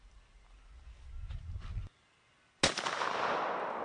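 One loud shot from a Stevens Model 94 .410 single-shot shotgun: a sharp crack nearly three seconds in, then a long rolling echo through the woods that fades over about two seconds. A low rumble comes before the shot.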